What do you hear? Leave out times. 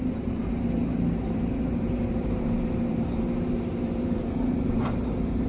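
Excavator diesel engine running steadily with a constant hum.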